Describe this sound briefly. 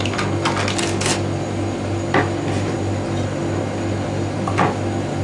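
Grated apple pressed and spread by hand in a parchment-lined multicooker bowl: soft handling rustles of the baking paper and apple, with a few light clicks, over a steady low hum.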